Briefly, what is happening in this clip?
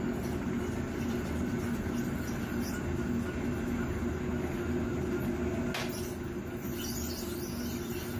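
Welly Puffing Machine S-3 grain snack extruder running steadily at start-up on brown rice: a constant mechanical drone from the motor and the extruder screw inside.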